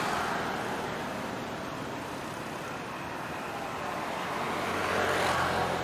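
Road traffic noise, with a passing vehicle swelling up and fading, loudest about five seconds in.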